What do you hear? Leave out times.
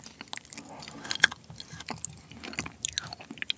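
Close-miked mouth sounds of chewing a spoonful of frozen seedless persimmon: irregular wet clicks and smacks, the icy flesh sticky rather than crunchy.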